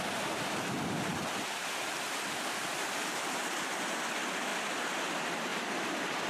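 A small creek running fast over rocks: a steady, even rush of water.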